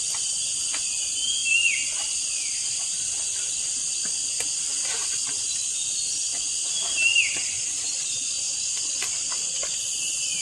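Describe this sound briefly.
Steady high-pitched insect chorus of crickets or cicadas.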